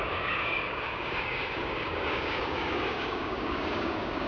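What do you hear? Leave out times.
Jet engines of a landing wide-body airliner, a steady loud rushing noise with a high whine.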